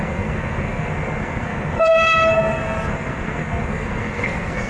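A train horn sounds one short blast of about a second, a single high note, over a steady low rumble.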